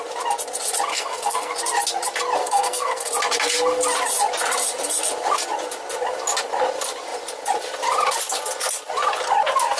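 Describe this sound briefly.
Hand tiling tools at work: a trowel scraping and knocking in tile adhesive in a bucket, and clatter and taps as ceramic skirting tiles are set against the wall, in irregular scrapes and knocks with a few louder scraping bursts. Faint squeaky chirps run underneath.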